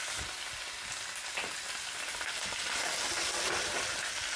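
Raw quail halves frying in hot oil in a nonstick frying pan: a steady sizzling hiss with many scattered small pops and crackles of spattering oil.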